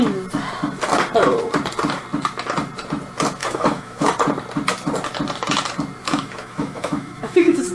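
Fingers and fingernails picking, clicking and tearing at the cardboard door of an advent calendar box, a quick run of small clicks and scratches, with a little murmured speech early on.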